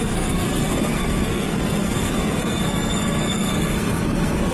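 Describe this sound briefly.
Steady rumble of riding along a city street in traffic: engine and road noise with no sharp events.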